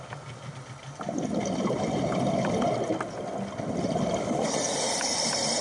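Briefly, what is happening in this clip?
A scuba diver breathing through a regulator underwater.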